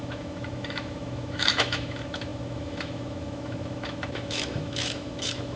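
Socket ratchet driving in a motorcycle's foot-peg mount bolt: from about two-thirds of the way through, its pawl clicks in regular strokes, about three a second. Before that come light metallic clicks and taps as the bolt is threaded in by hand, with a brief louder clatter near two seconds in.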